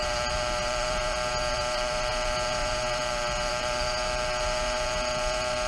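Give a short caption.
YD100 100cc two-stroke motorized-bicycle engine running at a steady cruising throttle: an even drone that holds one pitch throughout.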